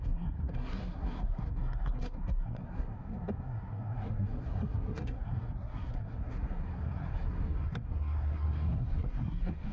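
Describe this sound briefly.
A plastic pry tool scraping and clicking against the hard plastic of a truck's center console as the panel's clips are pried at, with many irregular clicks and scrapes over a steady low rumble.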